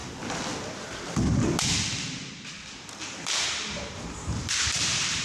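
Bamboo kendo shinai striking in a sparring exchange: sharp cracks about one and a half seconds in, again about three and a half seconds in, and a quick pair about four and a half seconds in, each with a short ring of the hall. A heavy thud comes just before the first crack.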